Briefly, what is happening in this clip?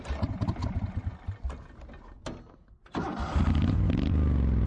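Wheel Horse garden tractor engine running hard, its pitch rising and falling with throttle and load.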